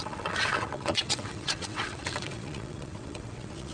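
Hand work on a car's plastic tail light assembly: a quick cluster of sharp clicks and clinks about a second in, then a few lighter ticks, over a steady low hum.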